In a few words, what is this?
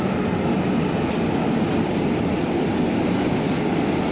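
freight train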